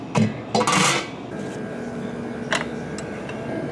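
Heavy lid of a large laboratory centrifuge being handled and shut: a knock, then a loud metallic clatter about a second in, and a sharp click near the middle. A steady machine hum with a few held tones follows.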